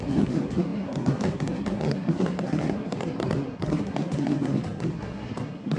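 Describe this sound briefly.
Aerial fireworks bursting overhead in a continuous, dense string of overlapping bangs and crackles.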